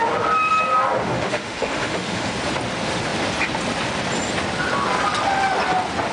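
Yellow railway track-maintenance machine running alongside the track ballast: a steady, noisy mechanical rumble and clatter. Short high squeals sound near the start and again about four and a half seconds in.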